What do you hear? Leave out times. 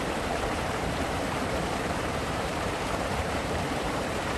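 Small natural waterfall: water pouring and splashing in a steady, unbroken rush.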